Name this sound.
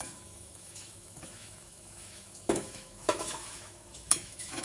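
frying pan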